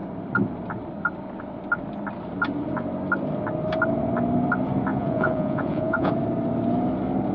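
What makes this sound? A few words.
turn signal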